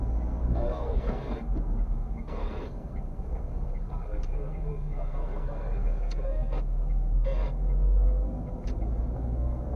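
Car driving through town heard from inside the cabin: a steady low rumble of engine and tyres, with a few short bumps from the road surface.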